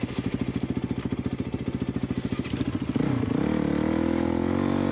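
Enduro motorcycle engine running with a fast, even pulsing at low revs, then revving up a little over three seconds in and holding the higher revs.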